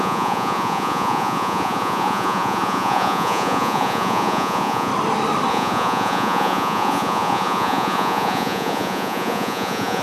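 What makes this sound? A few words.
siren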